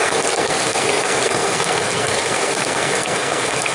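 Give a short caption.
Flat pan of liquid boiling hard on a wood-fired barrel stove: a steady bubbling hiss with sharp crackles from the burning wood.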